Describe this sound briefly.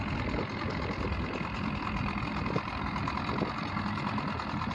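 Johnson 70 outboard motor running steadily.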